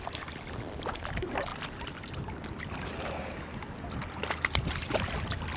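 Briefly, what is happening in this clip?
Small waves lapping and slapping against an inflatable float tube.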